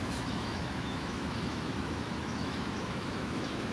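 Steady outdoor background noise, even and unchanging, with a brief paper rustle near the start as a magazine page is turned.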